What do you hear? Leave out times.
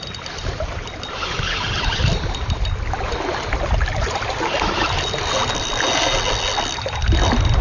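Water lapping and trickling, with wind rumbling on the microphone, while a fish is played on a spinning reel. A faint high whir from the reel comes and goes several times.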